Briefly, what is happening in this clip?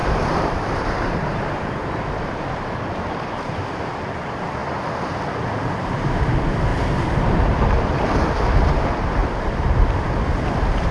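Lake waves surging and breaking against shoreline rocks and sandbags, with wind on the microphone.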